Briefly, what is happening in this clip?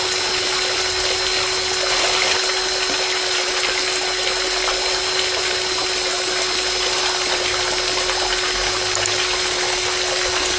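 Small DC hobby motor running steadily with a constant whine, driving a miniature pump that pours a stream of water from a clear tube into a sand trench.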